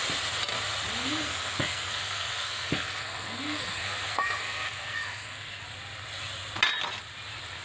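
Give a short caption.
Hot oil and vegetables in an iron kadai sizzling loudly as a liquid paste is poured in. The sizzle slowly dies down as water is added and the curry settles.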